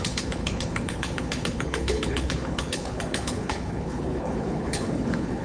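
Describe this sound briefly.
Metal utensils clinking and scraping against a small aluminium pot as soup is stirred on a gas burner.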